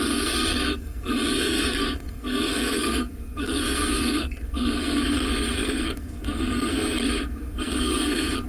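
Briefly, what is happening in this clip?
Barn owl giving a steady series of rasping hiss calls, the 'snoring' food-begging call.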